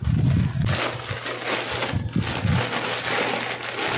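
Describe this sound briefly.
Clear plastic bag crinkling and rustling as it is handled, in an irregular crackle.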